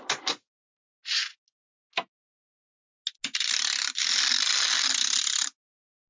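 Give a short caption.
Small neodymium magnetic balls snapping together in sharp clicks, in quick runs of several at a time.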